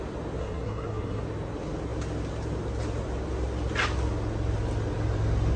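Casablanca Delta II ceiling fan running, with its Samsung K55 motor turning the blades. It makes a steady low air rumble that slowly grows louder, with one brief tick about four seconds in.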